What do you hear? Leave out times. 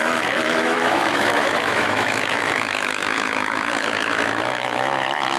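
Racing quad (ATV) engines running hard on a motocross track.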